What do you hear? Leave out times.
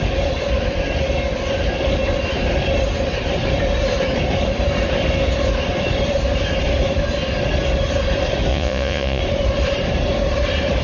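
Union Pacific freight train of empty cars rolling past, a steady ringing tone held over the continuous rumble of the wheels, with wind buffeting the microphone.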